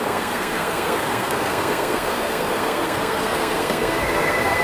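Steady, even rushing noise that fades in at the start, with a thin steady high tone joining about four seconds in.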